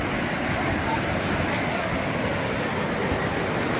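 Ocean surf breaking and washing up the sand in a steady rush of waves.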